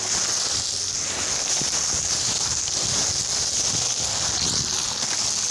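Hiking boots crunching and sliding step by step down loose volcanic scree, with wind buffeting the microphone.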